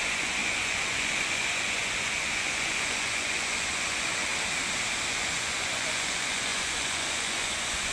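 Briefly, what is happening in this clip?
Large waterfall plunging onto rocks and into the stream below: a steady, unchanging rush of water.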